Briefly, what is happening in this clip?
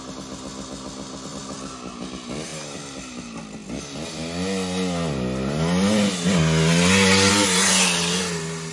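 Harley-Davidson 175 two-stroke single-cylinder dirt bike running with its exhaust baffle removed. It is ridden and revved, the engine note rising and falling again and again.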